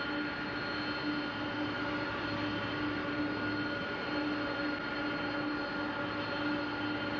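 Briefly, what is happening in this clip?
Boeing 787-9's twin turbofan engines at takeoff thrust during the takeoff roll, lift-off and climb-out. A steady jet roar with a high whine held above it.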